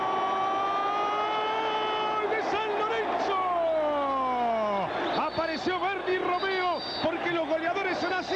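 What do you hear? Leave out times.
Football commentator's drawn-out goal cry, 'Goooool', held on one high pitch in two long breaths that each fall away.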